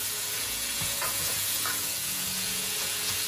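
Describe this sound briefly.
Stir-fry of chicken and vegetables sizzling in a non-stick wok with a steady hiss, stirred with a slotted spatula that scrapes and knocks against the pan a few times.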